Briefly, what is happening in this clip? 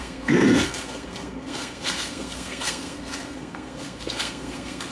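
A man eating: soft chewing and small mouth and hand sounds.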